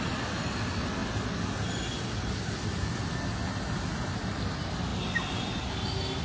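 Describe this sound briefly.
Steady hiss and rumble of road traffic on a wet street.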